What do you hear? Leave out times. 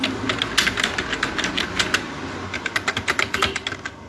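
Computer keyboard typing in fast runs of keystrokes.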